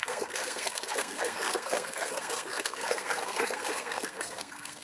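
A hand swishing and scrubbing a plastic toy in a tub of muddy water: continuous irregular splashing and sloshing that starts suddenly and dies away near the end.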